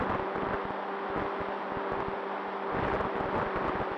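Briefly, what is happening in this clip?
Great Planes PT-19 model airplane's motor and propeller heard from a wing-mounted camera in flight: a steady hum under heavy wind rush on the microphone.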